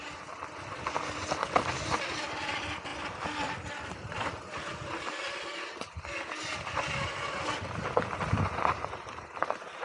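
Mountain bike rolling fast down a dirt singletrack: tyres running over packed dirt and leaves, with frequent sharp knocks and rattles as the bike hits bumps and roots.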